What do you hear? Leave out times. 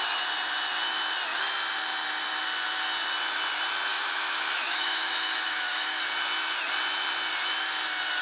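Harbor Freight portable bandsaw's electric motor running steadily as it cuts through aluminum bar stock.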